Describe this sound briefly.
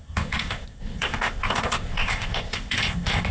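Fast speed-typing on a YMDK Wings Arisu-layout mechanical keyboard with Akko Jelly Black linear switches and Akko Neon keycaps: a dense, continuous clatter of keystrokes, broken by several brief pauses.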